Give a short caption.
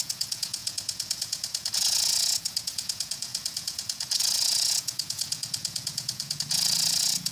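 Melnor impact sprinkler running.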